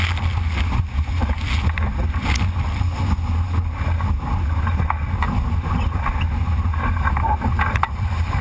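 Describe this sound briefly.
Wind buffeting a GoPro microphone aboard a Solo sailing dinghy under way in strong wind, a heavy low rumble over a steady rushing hiss of wind and water.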